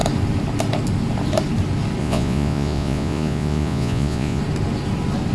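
A steady low hum of a running motor, with a few faint short clicks from small hand work on wire connectors.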